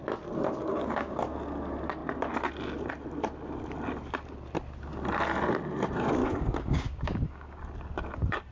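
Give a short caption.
Footsteps scuffing on a concrete sidewalk while a skateboard is carried, with irregular sharp clicks and knocks.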